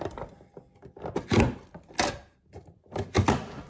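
Hand-pressed plastic vegetable chopper pushed down hard, forcing onion pieces through its dicing grid: three sharp clacking thuds of the lid hitting home.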